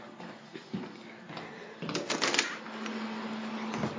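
Rustling and clicking handling noise of a handheld camera being carried, with a quick cluster of sharp clicks and rustles about halfway through, followed by a faint steady hum.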